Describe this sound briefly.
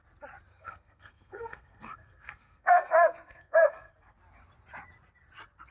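Dogs barking in short, high-pitched barks as a German Shepherd and a young Rottweiler scuffle.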